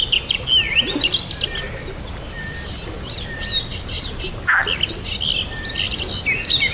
La Fuentona, Soria, Spain - Paisagem sonora de La Fuentona - La Fuentona Soundscape
Paisagem sonora de La Fuentona em Soria, Espanha. Mapa Sonoro do Rio Douro. Soundscape of La Fuentona in Soria, Spain. Douro river Sound Map.